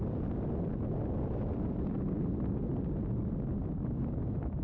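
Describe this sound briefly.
Steady, loud wind buffeting a moving camera's microphone, a low rushing roar that drowns out other sound.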